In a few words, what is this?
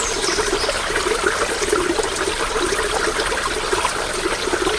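water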